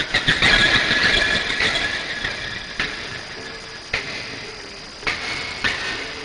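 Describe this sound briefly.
Steady cassette tape hiss with scattered sharp clicks.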